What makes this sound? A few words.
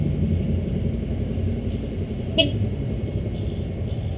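truck engine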